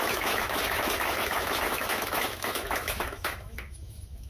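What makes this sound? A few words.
crowd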